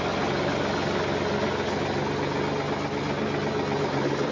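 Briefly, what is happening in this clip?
An engine running steadily, a continuous machine hum with several steady tones.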